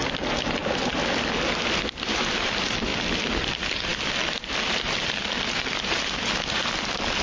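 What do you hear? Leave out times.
Heavy rain pouring down onto pavement: a dense, steady hiss with occasional short knocks.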